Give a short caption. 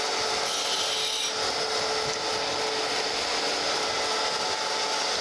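Surface grinder running, its spindle and abrasive wheel spinning with a steady whine of several held tones over a hiss.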